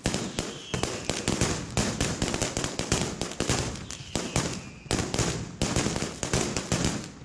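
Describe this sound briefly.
Mascletà firecrackers exploding in a dense, continuous barrage of loud bangs, with a few short whistles mixed in.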